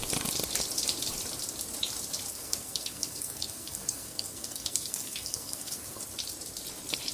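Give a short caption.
Shower spray running steadily.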